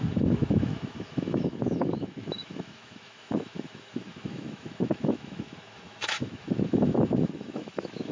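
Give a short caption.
Wind buffeting the microphone in irregular low rumbling gusts.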